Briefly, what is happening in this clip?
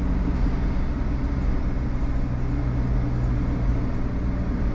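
Mercedes-Benz Sprinter motorhome driving on the road.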